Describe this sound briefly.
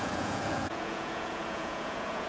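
Large diesel engines of heavy machinery running steadily under load as they push and compact chopped maize on a silage clamp.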